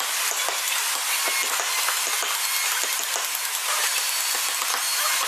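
Steel carving chisels and gouges working a wooden relief panel by hand, making many irregular sharp clicks and scrapes over a steady hiss.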